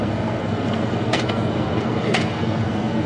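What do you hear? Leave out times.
A steady low hum with four sharp metallic clinks spread through it, hand tools knocking against the radiator hose fittings and clamps as the upper radiator hose is worked off.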